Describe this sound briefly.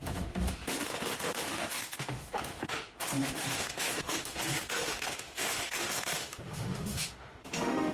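Hands handling packaging: cardboard boxes and packets set down on shelves and in a drawer with many quick taps and clicks, and cardboard and plastic wrap rustling and scraping.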